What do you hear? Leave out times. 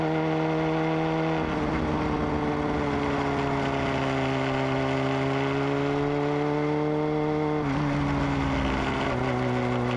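Sport motorcycle engine heard from the bike's own tail while riding through curves, its pitch slowly falling and rising with the throttle.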